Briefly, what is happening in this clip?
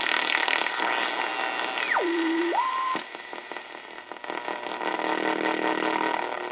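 R-390A tube communications receiver being tuned across a low shortwave band through its loudspeaker: hiss.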